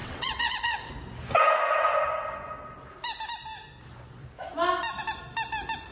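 A bone-shaped rubber squeaky dog toy squeezed in quick runs of short, high squeaks: three about half a second in, then longer runs later. About one and a half seconds in there is a longer, rougher squeal.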